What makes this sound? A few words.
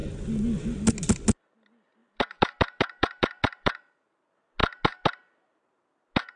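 airsoft rifle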